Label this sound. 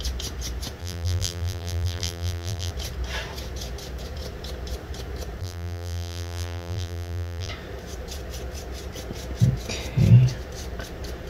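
laptop fan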